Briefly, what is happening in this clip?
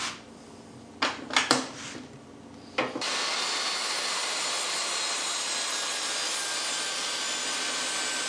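Scattered knocks and clicks of wood and small objects handled on a workbench and saw table.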